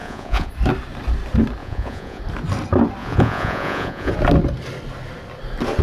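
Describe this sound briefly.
Cardboard mini-helmet box being handled and pulled open.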